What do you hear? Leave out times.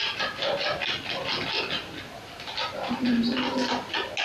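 Egg-and-sugar batter being beaten by hand in a plastic mixing bowl.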